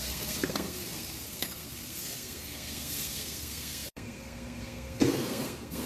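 Workshop background noise with a few light clicks and clinks of oily engine parts and hand tools being handled on a metal bench. There is a brief dropout about three and a half seconds in, and the sound grows louder near the end.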